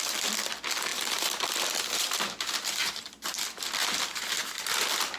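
Brown kraft paper bag crinkling and rustling in uneven spells as hands open it and rummage inside.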